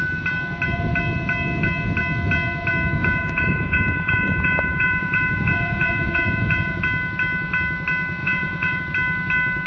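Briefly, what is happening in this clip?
Level-crossing warning bell ringing in a steady, evenly repeating pulse, signalling that a train is approaching.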